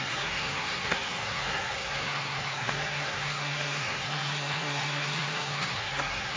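A 55 lb thrust electric trolling motor running out of water, fed straight from solar panels with no battery, its propeller spinning in the air: a steady electric hum over a whooshing hiss, with a few light clicks.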